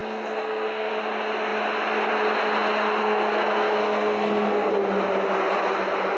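A motor vehicle passing by: a steady engine hum over a broad rumble that swells to a peak about halfway through and then eases off, its pitch dropping slightly as it goes past.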